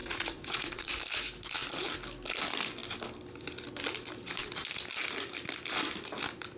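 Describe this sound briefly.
Foil trading card packs crinkling and tearing as a hobby box of packs is opened and the packs are handled and ripped open, in irregular bursts of rustling.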